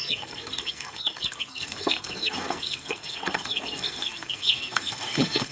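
A brood of young chicks peeping without pause: many short, high chirps that slide down in pitch, several a second and overlapping.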